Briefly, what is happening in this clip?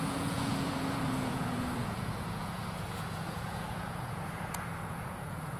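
Bucket truck's engine running as it drives.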